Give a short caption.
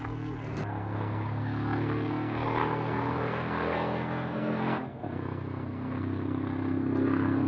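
Steady droning of an engine.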